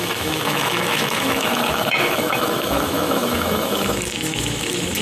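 A pot of pork-belly kimchi stew bubbling steadily at the boil. A single short clink comes about two seconds in.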